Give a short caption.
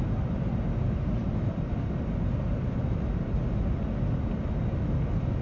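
Boeing 737 jet engines and runway rumble heard from inside the cabin as the airliner rolls along the runway: a loud, steady, deep roar.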